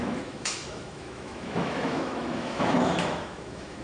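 Scissors cutting through black paper: stretches of papery scraping cuts, with a sharp snap of the blades about half a second in and another a little after three seconds.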